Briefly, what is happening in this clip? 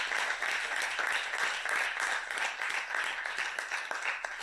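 Audience applauding.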